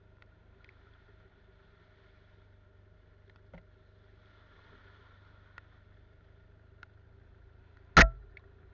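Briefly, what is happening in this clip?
Motorcycle engine running steadily at trail speed.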